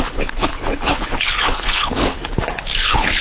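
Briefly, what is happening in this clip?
Close-miked biting and chewing of soft freezer frost: a dense, continuous run of crisp crunches.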